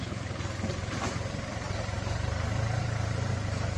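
An engine running steadily with a low hum, a little louder in the second half.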